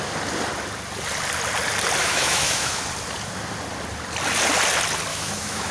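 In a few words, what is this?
ocean waves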